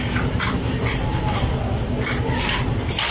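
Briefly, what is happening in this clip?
Light, irregular clicks and rustles of curtain hooks and fabric being worked on a curtain rail as curtains are hung.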